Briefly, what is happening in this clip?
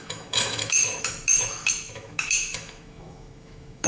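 Metal spoon clinking and scraping against small glass bowls as ingredients are spooned out.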